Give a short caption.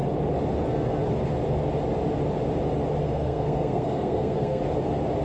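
Korail RDC diesel railcar running steadily along the line, heard from inside the passenger cabin: a constant low drone of engine and wheel-on-rail running noise.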